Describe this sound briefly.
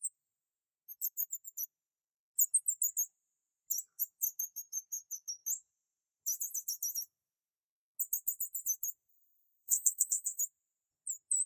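Rapid, very high-pitched chirping in repeated short bursts separated by brief silences. Each burst is a fast trill of chirps, with no low cooing at all.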